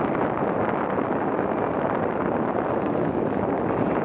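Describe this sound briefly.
Steady wind noise buffeting an action camera's microphone, over an enduro motorcycle's engine running on a dirt trail.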